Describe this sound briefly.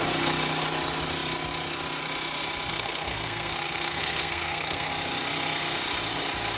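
Reciprocating saw with a fresh metal-cutting blade running steadily, sawing through the stuck bolt of a front control-arm mount.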